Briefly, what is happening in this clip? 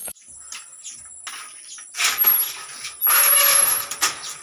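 Folding steel accordion security gate being unlocked and pushed open.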